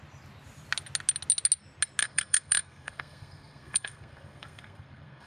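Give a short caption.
Black pepper being hand-ground over a metal bowl.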